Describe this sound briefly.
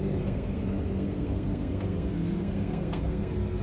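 Steady low rumble of running engines with a droning hum, and a few faint clicks.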